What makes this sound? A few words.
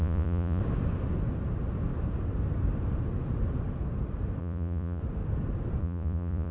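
wind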